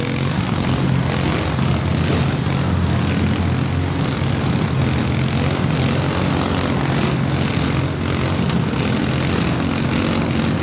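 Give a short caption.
Several riding lawn mowers' small gasoline engines running together in a steady drone.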